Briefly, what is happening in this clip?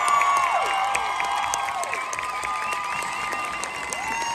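Crowd in the stands cheering, whooping and clapping at the close of a marching band performance.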